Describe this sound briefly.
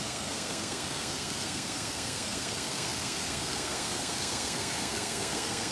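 Waterfall pouring over granite into a rocky mountain-stream pool: a steady, loud rush of water.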